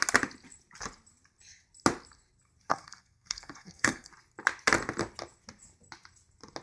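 A plastic Avent sippy cup knocked against a plastic high-chair tray by a baby: a series of irregular sharp knocks, roughly one or two a second.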